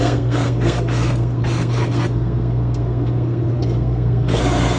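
Bolts being taken out of a sawmill's shipping crate: a run of short rasping ratchet strokes, then about a second before the end a cordless power driver spins up, its motor pitch rising and falling.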